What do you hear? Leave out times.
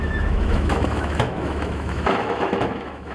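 Heavy earthmoving work on rocky fill.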